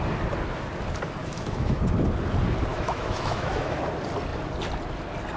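Wind buffeting the microphone over water splashing against a small boat's hull, with a louder surge about two seconds in. A few faint ticks come through from a nylon gill net being handled.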